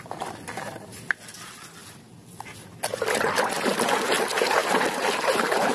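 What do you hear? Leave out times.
A few faint plastic clicks as toy cars are picked from a pile.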